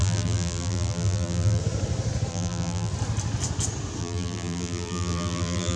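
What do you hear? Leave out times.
Steady low rumble of outdoor background noise.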